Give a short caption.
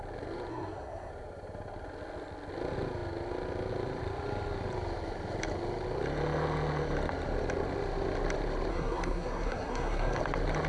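Motorcycle engine running over a rough dirt trail, its note rising and falling with the throttle over a low rumble. Scattered clicks and rattles come from the bumpy ride.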